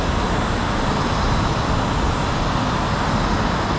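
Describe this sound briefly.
Steady road traffic noise from a busy multi-lane road, with cars and trucks driving past.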